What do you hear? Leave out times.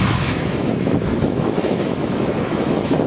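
Airbus A350-900's Rolls-Royce Trent XWB turbofans running at low taxi power as the airliner rolls slowly past close by: a steady rushing drone.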